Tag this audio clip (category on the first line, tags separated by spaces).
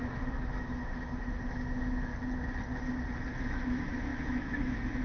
Soundscapes > Nature
phenological-recording soundscape data-to-sound modified-soundscape field-recording raspberry-pi weather-data natural-soundscape sound-installation nature artistic-intervention Dendrophone alice-holt-forest